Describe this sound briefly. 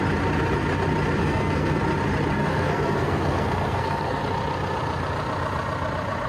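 John Deere 6125R tractor's diesel engine idling steadily.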